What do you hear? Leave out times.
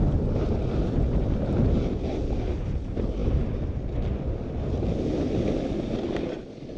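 Wind rushing over the microphone of a camera carried downhill on skis, with the hiss of skis sliding on snow. It is loud.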